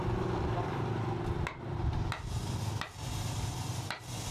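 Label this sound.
metal knocks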